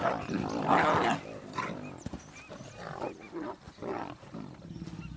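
Young lions play-fighting, growling in rough bursts that are loudest about a second in, then softer, shorter calls.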